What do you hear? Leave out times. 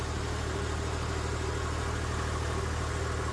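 A heavy machine's diesel engine running steadily at low to moderate revs, its pitch shifting a little.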